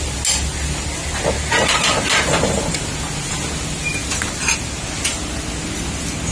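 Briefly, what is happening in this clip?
Metal clinks and taps as tools and hands work the loosened clutch cover off a Bajaj CT100 engine.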